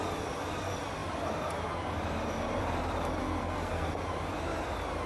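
Steady machine drone with a strong low hum and a faint high whine that wavers up and down about every second and a half.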